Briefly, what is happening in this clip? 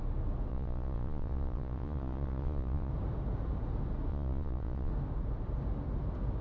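Steady low drone of a Fiat Pulse 1.0 turbo cruising on the highway, heard inside the cabin.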